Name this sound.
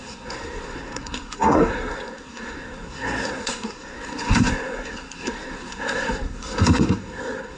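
breathing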